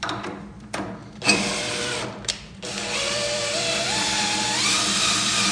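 Cordless drill driving the chain-and-sprocket drive that raises and lowers a planer/jointer bed. After a few short knocks, the drill motor starts about two and a half seconds in with a whine that climbs in pitch in steps, then runs steadily.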